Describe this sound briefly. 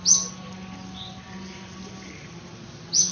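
A bird calling outdoors.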